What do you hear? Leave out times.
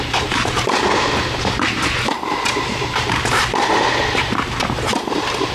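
Tennis balls struck by a racquet and bouncing on an indoor hard court.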